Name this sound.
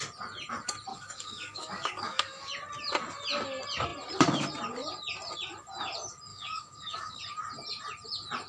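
chicken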